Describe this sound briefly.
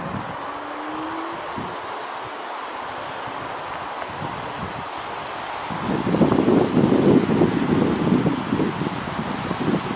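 Wind buffeting the camera microphone.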